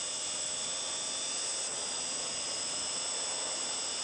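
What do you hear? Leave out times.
Sport motorcycle engine accelerating hard at full throttle and upshifting through the gears.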